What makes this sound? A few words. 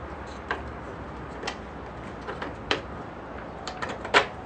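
screwdriver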